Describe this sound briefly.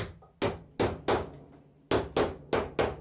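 Hammer blows on a thin bentwood sieve hoop set over a steel bar: two sharp knocks.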